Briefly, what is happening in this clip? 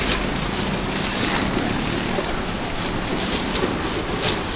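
Outdoor street ambience.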